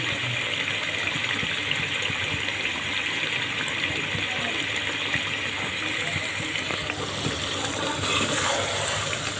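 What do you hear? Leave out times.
Chicken masala curry simmering in a steel kadhai on a gas stove: a steady bubbling hiss.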